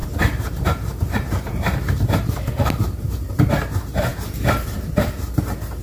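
Hand tools unscrewing a threaded fitting on a copper water supply line: light, irregular metal clicks and scrapes, the sharpest about two and a half seconds in.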